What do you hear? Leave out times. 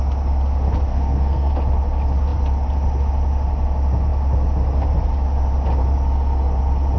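Heavy diesel truck engine and road noise heard inside the cab of a sugarcane road-train truck while driving, a steady low drone with no change in pace.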